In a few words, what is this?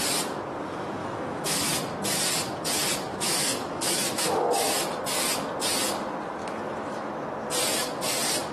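spray can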